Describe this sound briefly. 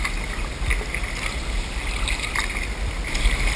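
Kayak paddling: water splashing and dripping off the paddle blades and washing along the hull in a faint steady wash, with a few louder splashes, over a low steady rumble.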